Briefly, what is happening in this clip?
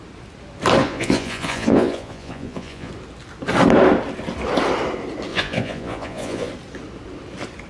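Thick dish-soap and shampoo salt slime, full of surface bubbles, squeezed and kneaded by hand in a glass bowl, making slime sounds: short, sharp squishes at irregular intervals.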